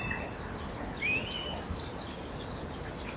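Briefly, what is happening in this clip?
Small birds chirping and singing, many short overlapping calls and trills with a few sharp, loud chirps standing out, heard over a steady hiss.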